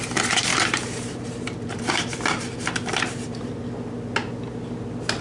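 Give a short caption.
A folded paper instruction leaflet being unfolded and handled: irregular rustling and crackling of paper in short spells with brief pauses.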